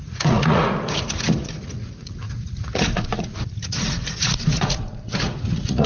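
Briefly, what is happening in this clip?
Split firewood being loaded into the open firebox of a wood stove: several irregular knocks and clatters of logs against each other and the stove, over the crackle of the burning fire.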